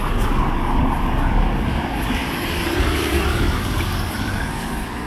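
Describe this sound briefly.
Street traffic: a road vehicle passing close by.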